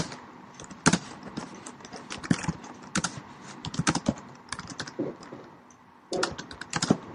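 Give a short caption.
Typing on a computer keyboard: a run of faint, irregular key clicks.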